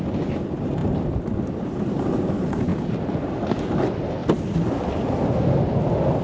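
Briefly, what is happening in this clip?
Snowboard sliding and carving on groomed snow, a steady hiss and scrape of the base and edges, mixed with wind buffeting the camera's microphone at riding speed.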